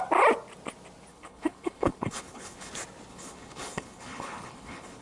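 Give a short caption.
Young puppies giving short, high-pitched yips.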